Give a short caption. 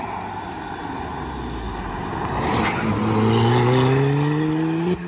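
Ford Fiesta ST180's turbocharged 1.6-litre four-cylinder engine being driven hard, revs climbing several times and dropping back at gear changes, over road and wind noise. The car is running on a freshly replaced driveshaft, the inner CV joint knock gone from that side.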